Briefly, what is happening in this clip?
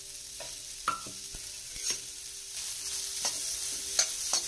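Chopped onion sizzling in a hot, dry kadai with no ghee or oil, while a metal spoon stirs it and scrapes and taps against the pan.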